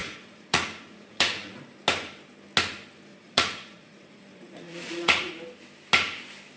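A knife blade chopping down into a cow's foot bone resting on a wooden log, about nine sharp blows roughly every 0.7 s with a short break midway: the bone being split open to reach the marrow.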